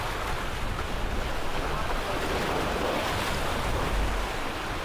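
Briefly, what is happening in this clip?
Ocean waves washing in, with wind gusting on the microphone.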